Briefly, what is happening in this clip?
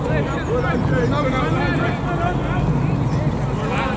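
Footballers' voices calling and shouting across a grass pitch, distant and indistinct.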